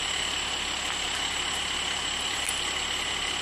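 Vehicle engine idling steadily, with a faint steady high-pitched tone over it and one small click near the middle.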